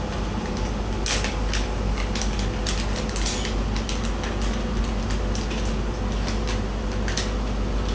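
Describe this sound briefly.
Small scattered clicks and taps of wires, a connector and a slim hand tool being handled at a workbench, over a steady low electrical hum.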